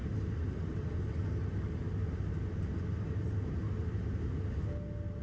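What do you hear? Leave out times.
Steady, loud, low rumble of a vehicle's engine and running noise, unchanging throughout.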